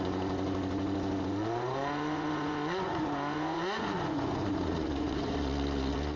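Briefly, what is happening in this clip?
2002 Yamaha YZF-R6's inline-four engine through an FRT Stealth aftermarket short exhaust. It idles, steps up to a held higher idle.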